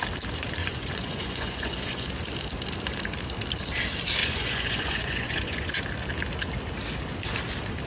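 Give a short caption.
Eggs frying in oil in a pan on a butane camping stove: a steady sizzle with a few sharp clicks scattered through it.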